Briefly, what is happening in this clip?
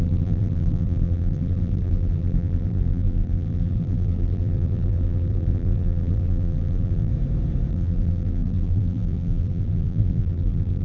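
Scania S520's V8 diesel engine running as the heavily loaded truck drives, heard from inside the cab as a steady low drone.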